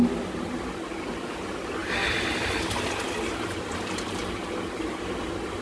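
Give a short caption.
Parboiled basmati rice being lifted from boiling water with a metal strainer and tipped into a large aluminium cooking pot.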